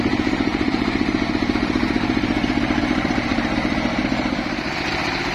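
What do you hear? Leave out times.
Bench circular saw cutting through a log, driven by a single-cylinder diesel engine running steadily under load.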